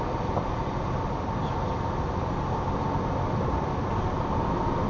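Toyota 4Runner's 4.0-litre V6 and tyres driving over a dirt off-road track, with a steady low rumble.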